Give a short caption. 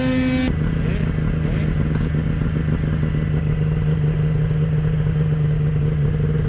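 Two-stroke triple snowmobile engine running steadily at low revs.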